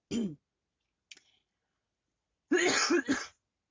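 A woman clearing her throat: one harsh, loud burst of a few quick pulses about three seconds in, after a brief, softer vocal sound near the start.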